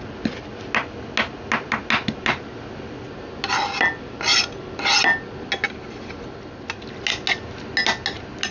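Chef's knife chopping culantro leaves on a cutting board: a quick run of sharp taps. Around the middle, a second or so of scraping as the chopped greens are scraped off the blade into a glass bowl, then more sharp clicks near the end.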